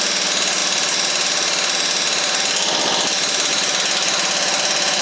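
Impact wrench hammering steadily and without a break, driving out a bolt of the Ford Focus's upper motor mount.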